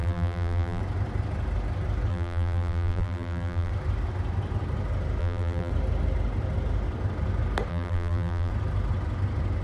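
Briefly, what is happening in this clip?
Ford Model A roadster engine idling steadily, a low even running sound.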